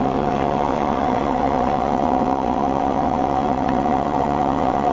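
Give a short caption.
Mobile crane's engine idling steadily.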